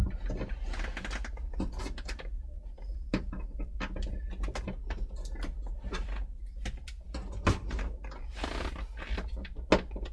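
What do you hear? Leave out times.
Phillips screwdriver driving a screw to fasten a helicopter door's overextension safety limiter: scattered small clicks, ticks and scrapes of tool and hardware, over a steady low hum.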